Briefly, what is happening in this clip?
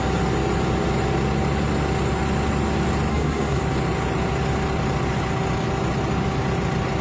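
Heavy truck engine running steadily and loud, with a steady tone over its low rumble.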